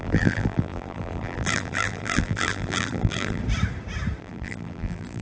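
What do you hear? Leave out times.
Crows cawing: a run of about five caws.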